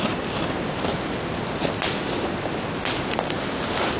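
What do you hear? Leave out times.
Knife carving a spoon of alder wood by hand: irregular sharp clicks as the blade bites into the wood, about a dozen of them.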